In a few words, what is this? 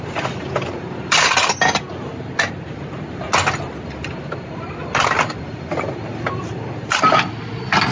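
scrap metal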